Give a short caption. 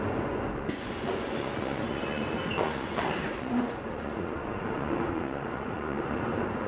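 Cabin noise of a Volvo B9 SALF articulated bus under way: steady diesel engine and road noise.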